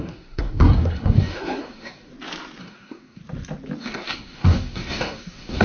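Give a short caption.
A heavy door with an overhead closer being pushed open.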